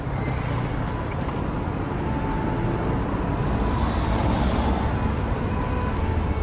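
City road traffic: a steady low rumble of cars, swelling about four seconds in.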